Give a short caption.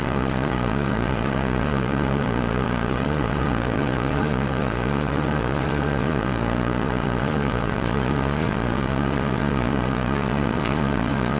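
Allis-Chalmers WD45 tractor engine running steadily under load, with the McCormick No. 10 grain drill rattling behind it as it sows.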